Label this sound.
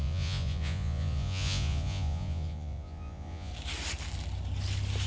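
pickup truck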